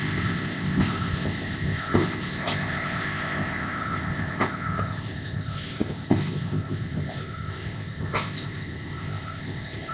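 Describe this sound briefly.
Backup alarm of a heavy tie-hauling flatbed truck, beeping in an even rhythm as the loaded truck reverses, over its engine running.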